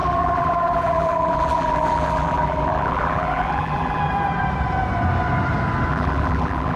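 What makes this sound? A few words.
siren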